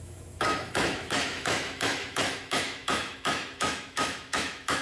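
Hammer blows on a sheet-metal bracket, hammering a bend into it by hand. There are about thirteen even strikes at roughly three a second, starting just over half a second in, and each strike gives a short metallic ring.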